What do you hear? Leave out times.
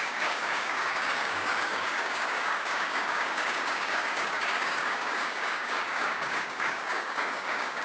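Audience applauding.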